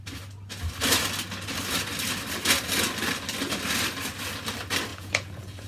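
Paper packaging rustling and crinkling as hands rummage through a box of items, starting about a second in and going on in irregular crackles until near the end.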